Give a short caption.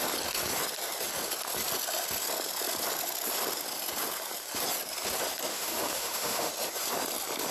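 Footsteps crunching in snow at a walking pace.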